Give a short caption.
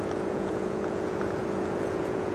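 A steady low hum on two close pitches, holding even throughout, over faint outdoor background noise.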